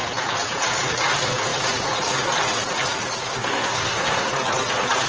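Motor-driven sugarcane juice press running: a steady mechanical whirr and rattle from its motor and roller gears.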